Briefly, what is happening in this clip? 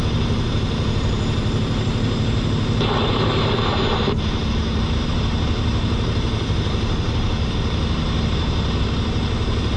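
Semi truck's diesel engine running steadily at highway cruising speed, with constant road and wind noise.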